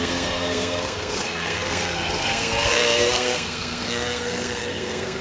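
Off-road racing motorcycle engines revving as they run around a grass track, the pitch rising and falling with the throttle, loudest about two and a half seconds in.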